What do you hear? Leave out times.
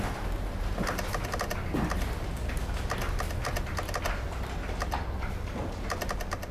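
Desk calculator keys being tapped in quick, irregular runs of clicks.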